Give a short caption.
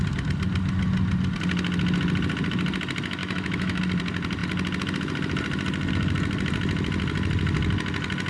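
Single-cylinder diesel engine of a two-wheel walking tractor running under load as it pulls a loaded trailer through mud, mixed with the engine of a rice combine harvester close behind.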